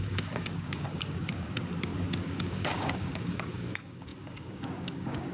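Stone pestle pounding shallots, garlic, chillies and dried anchovies in a stone mortar: steady knocks at about four strokes a second, easing off about three and a half seconds in.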